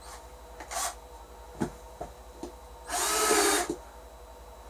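Cordless drill run against a cowboy boot in one burst of just under a second, about three seconds in. Before it come a shorter burst and a couple of sharp knocks from handling the drill and boot.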